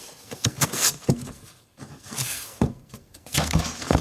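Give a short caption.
Cardboard shipping box being cut open with scissors and its flaps pulled back, making irregular scraping, tearing and rustling of cardboard with small clicks.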